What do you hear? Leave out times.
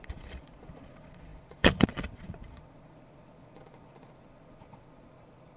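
Handling noise: scattered clicks and knocks.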